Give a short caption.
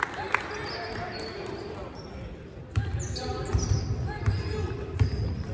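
A basketball bouncing on a hardwood gym floor during play, with players and spectators calling out. Short high squeaks and tones come and go through it.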